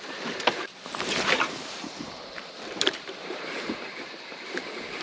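Soft water sloshing around a small fishing boat, with light handling noise from a spinning rod and reel: a swish about a second in and a sharp click about three seconds in.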